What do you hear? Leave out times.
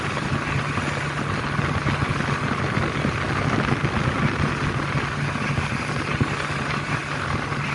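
Suzuki outboard motor running steadily at speed under the load of towing a banana boat, with the rush of water and spray along the hull.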